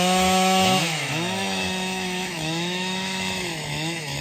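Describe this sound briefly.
Stihl MS 881 two-stroke chainsaw cutting through a log at full throttle.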